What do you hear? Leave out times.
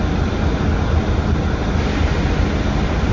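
Mercedes-Benz OC500LE bus's OM457hLA 12-litre straight-six diesel idling steadily with the bus standing still, heard from inside the passenger cabin as a low, even drone.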